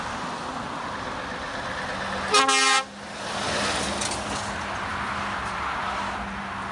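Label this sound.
air horn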